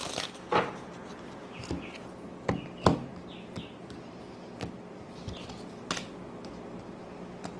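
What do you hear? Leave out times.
A tarot deck being shuffled by hand.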